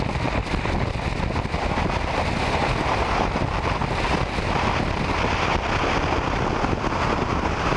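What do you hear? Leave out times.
Steady wind rush on the microphone of a motorcycle cruising at highway speed, with the bike's engine and road noise underneath.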